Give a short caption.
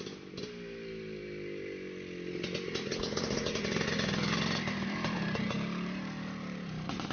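Honda CR480 air-cooled single-cylinder two-stroke dirt bike, bored to 491 cc, ridden hard: the engine revs up and down again and again as it accelerates, shifts and backs off.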